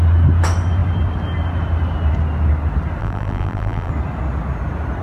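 Low, steady rumble of a distant engine, easing off about three seconds in, with one sharp click near the start.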